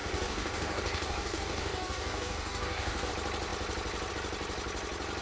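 Small boat engine idling steadily, with a fast even pulse.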